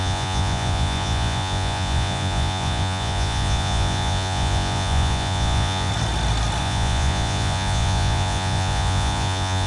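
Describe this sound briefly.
Heavy diesel engines of an excavator and a sand-dredging barge running steadily, with a faint high-pitched whine over the low drone.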